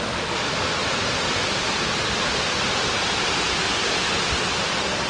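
Steady rushing of Bahuti waterfall's falling water, an even unbroken noise.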